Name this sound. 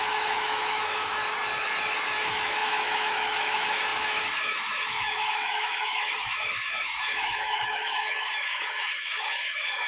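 hair dryer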